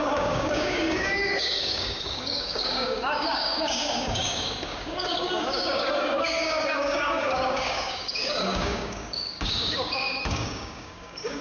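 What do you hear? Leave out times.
A basketball dribbled on the hardwood floor of an indoor gym, its bounces coming in short runs, over the voices of players calling out on court.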